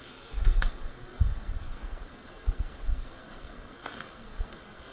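Plastic laptop screen bezel being pressed by hand onto the LCD panel: irregular dull thumps with a sharp plastic click about a second in and a few faint clicks later, as the bezel is not snapping into place.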